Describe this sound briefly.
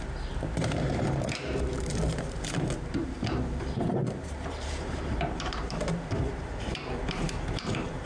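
Flexible ribbed plastic dust-extraction hose being worked by hand onto a plastic outlet port: irregular scraping and rubbing of the corrugated hose against the fitting, with scattered clicks and knocks.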